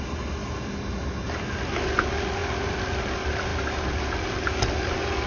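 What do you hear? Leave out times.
Robot vacuum running: a steady motor hum with a constant tone, and a few light clicks.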